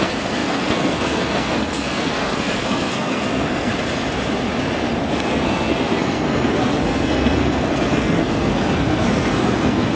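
Freight train of autorack cars rolling past close by: a steady, loud rumble of steel wheels on rail, with a brief high squeal about one and a half seconds in.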